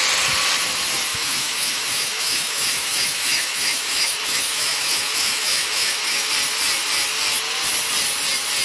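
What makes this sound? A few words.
angle grinder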